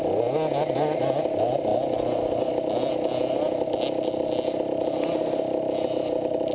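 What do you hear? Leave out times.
Enduro motorcycle engine running at low revs while the bike is ridden slowly over rough ground, with knocks and rattles from the bike.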